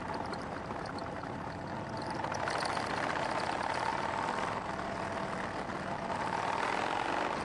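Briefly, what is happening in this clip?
Motorcycle engine running on the move, heard from on the bike with wind rushing over the microphone and other motorcycles around it.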